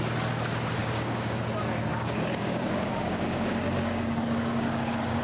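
Pickup truck engine running as the truck wades through floodwater, a steady low hum over a wash of noise, with a higher steady engine note coming in about three and a half seconds in as it passes close.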